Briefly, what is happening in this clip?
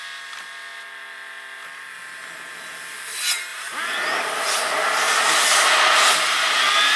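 Sped-up in-car driving sound from a time-lapse: road and engine noise turned into a fast, high-pitched whir with quick rising and falling whines.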